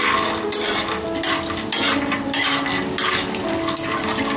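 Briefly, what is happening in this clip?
A spatula stirring peanuts in a kadhai, with irregular scrapes and clicks of the spatula and nuts against the pan as they roast in a teaspoon of oil.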